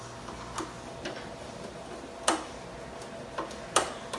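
Screwdriver tip and fingers working at the hard plastic top of a Flowtron bug zapper: a few scattered sharp clicks and taps, the loudest two about two and a half and four seconds in.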